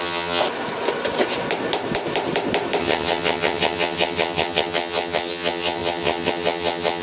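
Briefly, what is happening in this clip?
Hand hammer striking a red-hot steel cross on an anvil.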